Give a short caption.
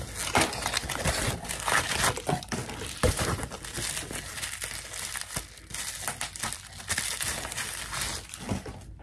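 Paper packaging crinkling and tearing as a cardboard eyeshadow palette box is opened and handled over tissue paper.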